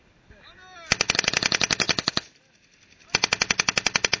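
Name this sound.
machine gun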